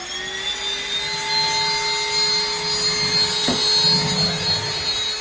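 Cordless stick vacuum cleaner switched on and running, its motor whine climbing just after start-up and then holding at a steady pitch as it is pushed across a smooth floor. A light knock a little past halfway.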